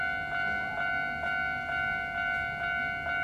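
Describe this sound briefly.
Japanese railway crossing bell ringing in a steady, evenly pulsed kan-kan.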